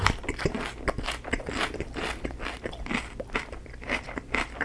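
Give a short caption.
Close-miked chewing of a salad of crisp lettuce with egg, ham and cheese: a dense run of short crunches and mouth sounds.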